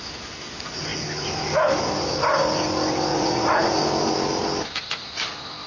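A dog barking three times, about a second apart, over a steady high chorus of insects. A low steady hum runs under the barks and stops shortly before the end.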